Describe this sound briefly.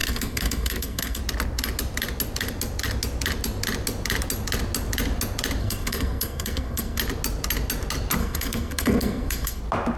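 Ratchet cable cutter cutting through a thick insulated power cable.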